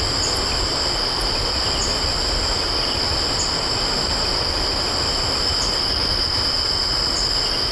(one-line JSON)
{"title": "Tapaw Farm, 達仁鄉台東縣 - Late night in the mountains", "date": "2018-04-06 01:59:00", "description": "Late night in the mountains, Bird cry, Insect noise, Stream sound", "latitude": "22.45", "longitude": "120.85", "altitude": "253", "timezone": "Asia/Taipei"}